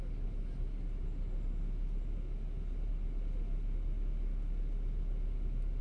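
Interior noise of a LiAZ 5292.22 city bus on the move: a steady low engine drone mixed with road rumble, heard from a passenger seat.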